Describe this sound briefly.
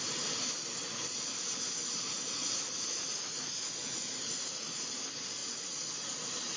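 Gas torch flame hissing steadily while it heats the edge of a steel hammer for brazing on a hard-facing alloy cord.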